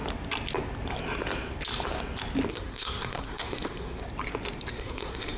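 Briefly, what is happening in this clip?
Close-up crisp crunching and chewing of pa-ganghoe, bite-sized rolls of Welsh onion, with many sharp, irregular crunches.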